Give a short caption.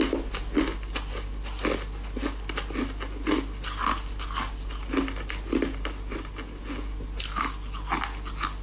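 Crunching and chewing of a crumbly chunk of frozen ice.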